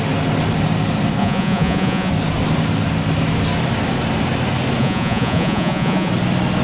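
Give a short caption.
Coach bus engine running steadily under way, heard from inside the cabin over constant road and tyre noise, its pitch shifting a few times as the bus drives fast.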